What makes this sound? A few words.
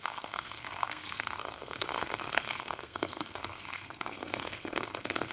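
pouring water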